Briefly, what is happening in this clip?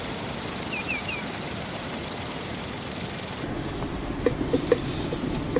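Car driving slowly on a rough dirt track.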